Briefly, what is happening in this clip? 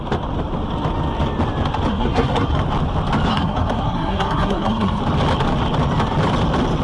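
Lightning Racer wooden roller coaster train rolling along its wooden track with a heavy rumble.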